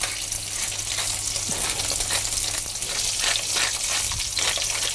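Duck foie gras escalopes frying in their own melted fat in a very hot pan: a steady sizzle with frequent small crackles.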